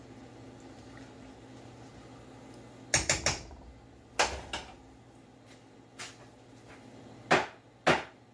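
Sharp clinks and knocks of kitchenware, a glass salsa jar and a metal pot, over a steady low hum. A quick cluster comes about three seconds in, then single knocks, and the two loudest come half a second apart near the end.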